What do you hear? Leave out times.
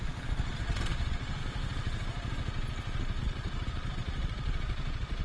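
Motorcycle engine running while riding in traffic, with steady wind and road noise.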